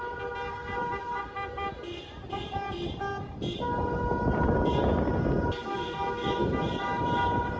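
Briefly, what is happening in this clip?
Car horns held and honking in a celebratory motorcade, over a rumble of vehicles.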